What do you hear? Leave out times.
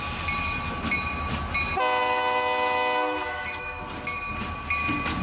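EMD SD40-2 diesel locomotive sounding its horn for a grade crossing in the standard long, long, short, long pattern, the last blast the longest, over the steady running of its diesel engine as it approaches.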